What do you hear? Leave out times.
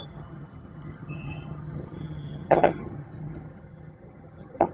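Handling the demolition hammer's rear motor cover and hand tools.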